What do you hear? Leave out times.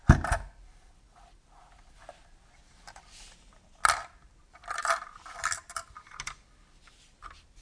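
Plastic LEGO pieces of a toy ambulance clicking, tapping and rattling as they are handled and fitted together by hand. The clicks come singly and scattered.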